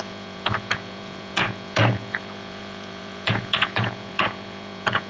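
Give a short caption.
Computer keyboard being typed on: scattered single keystrokes and short runs of clicks with pauses between them, over a steady low electrical hum.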